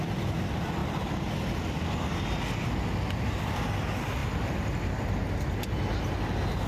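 Loud, steady road traffic noise, with the low hum of vehicle engines running close by.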